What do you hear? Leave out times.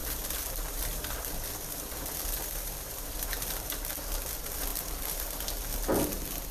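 Stock boiling in a large paella pan over an open orange-wood fire: a steady bubbling hiss with faint crackles from the burning wood.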